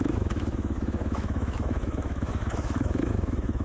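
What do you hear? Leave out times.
KTM 450 dirt bike's single-cylinder four-stroke engine running under way, loud and steady, its note swelling now and then with the throttle.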